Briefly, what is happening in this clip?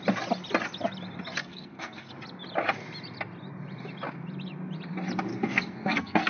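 Mother hen clucking to her chicks, with frequent short, irregular taps and clicks throughout.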